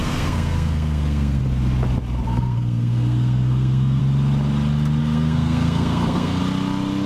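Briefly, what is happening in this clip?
Pontiac Fiero race car's engine heard from inside the stripped cockpit, running hard around a racetrack.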